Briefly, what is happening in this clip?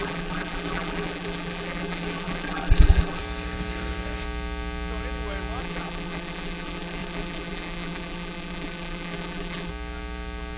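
Steady electrical mains hum with a buzzing ladder of overtones.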